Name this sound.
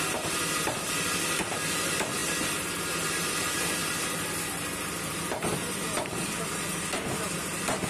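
meat cleaver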